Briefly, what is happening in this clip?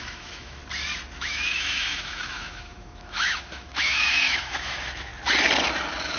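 Monster Jam Megalodon RC toy monster truck's electric motor whining in about five short bursts, each rising and falling in pitch, as it is driven in snow.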